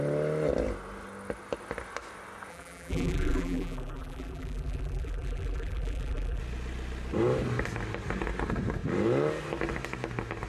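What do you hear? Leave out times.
Mini John Cooper Works' turbocharged four-cylinder through a JCW Pro sports exhaust, accelerating hard in several passes: the revs climb and drop back at each upshift, with sharp pops and crackles from the exhaust between pulls.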